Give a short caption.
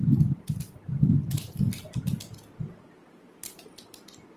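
Plastic layers of an MF8 3x4x5 cuboid puzzle being turned by hand.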